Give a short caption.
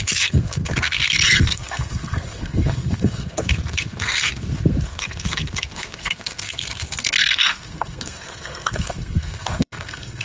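Wet squelching and slapping of hands kneading chopped raw duck with a seasoning paste in a stainless steel bowl, with clicks of meat and fingers against the bowl.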